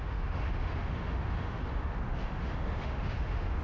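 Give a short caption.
Freight train of covered hopper cars rolling past: a steady rumble of steel wheels on rail, with occasional clacks.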